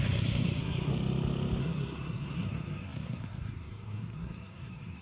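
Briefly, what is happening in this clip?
A motor scooter passing close by.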